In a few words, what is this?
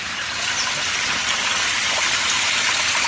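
flowing water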